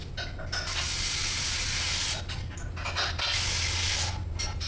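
Shop work noises: scattered mechanical clicks and rattles with two hissing bursts, each over a second long, one about a second in and one past the middle.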